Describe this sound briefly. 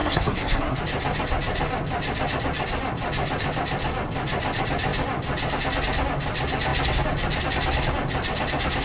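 Straight-piped 6.5 L V8 turbo diesel of a 1996 Chevrolet K1500 in a hard cold start, cranking over and starting to fire. It is slow to catch because of worn-out glow plugs in the cold.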